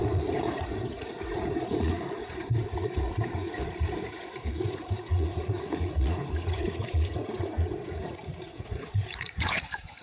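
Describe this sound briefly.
Stream water heard with the microphone underwater.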